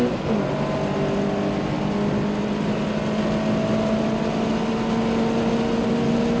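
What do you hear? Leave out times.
Subaru BRZ's naturally aspirated flat-four, with an unequal-length header and catless exhaust, heard from inside the cabin at full throttle on track.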